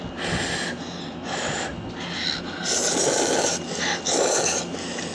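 Slurping Jjapaghetti noodles: four breathy slurps, the loudest and longest about two and a half seconds in, another soon after.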